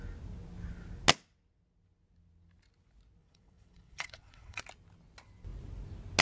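Hatsan 135 .30 caliber break-barrel air rifle firing twice, about five seconds apart: each shot is a sharp crack, the two the loudest sounds here. A few quieter clicks come between the shots.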